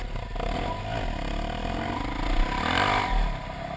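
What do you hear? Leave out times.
Dirt bike engine running under changing throttle on a bush trail, its pitch rising and falling as the rider accelerates and backs off, with knocks and rattles as the bike hits bumps and a low wind rumble on the microphone.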